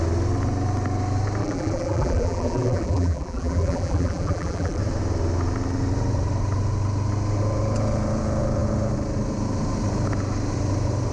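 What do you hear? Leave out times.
Kawasaki Versys 650's parallel-twin engine running while under way.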